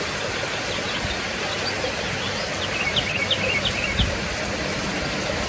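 Outdoor ambience: steady low background noise with a faint rumble. A short run of high bird chirps comes about three seconds in, followed by a soft low thump.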